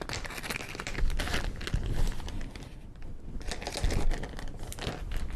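Packaging crinkling and rustling as it is handled and opened, a run of irregular crackles with a short lull about halfway through.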